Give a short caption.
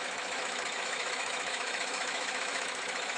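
Archdale vertical milling machine running a shop-made single-point fly cutter through a cut across the edge of a metal plate, a steady machining noise with a rapid, even rhythm.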